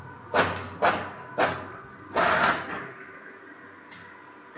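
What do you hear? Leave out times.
Brother MFC-J3520 inkjet all-in-one printing: the print-head carriage sweeps across the page in about ten short passes, some in quick succession.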